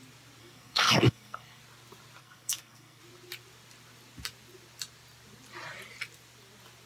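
One loud, short cough from the eater about half a second in, followed by a few faint small clicks of eating.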